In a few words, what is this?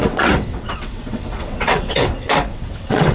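hand tools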